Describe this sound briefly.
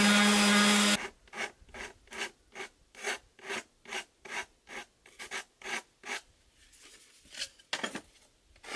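A power tool runs steadily, and for much of the time a random orbital sander hums on plywood.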